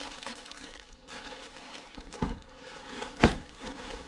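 Clear plastic wrapping crinkling and rustling as a radio-cassette player is slid out of its plastic bag, with scattered small clicks and one sharper knock about three and a half seconds in.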